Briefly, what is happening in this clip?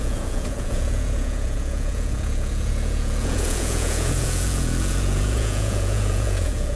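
BMW R1250GS Adventure's boxer-twin engine running as the bike is ridden along, a steady low rumble, with wind rushing over the on-bike microphone and swelling in gusts several times.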